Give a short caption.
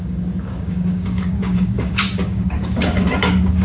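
Spoons and chopsticks clinking and scraping against ceramic bowls and a metal tray during a meal, in many short, irregular clicks, over a steady low hum.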